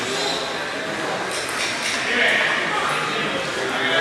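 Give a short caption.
Indistinct background talk of people in a large hall, with a couple of light knocks.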